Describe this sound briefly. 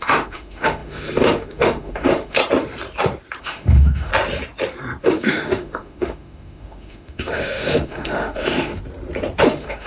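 Close-miked chewing and lip smacking of a person eating fried duck with her fingers: irregular smacks and clicks.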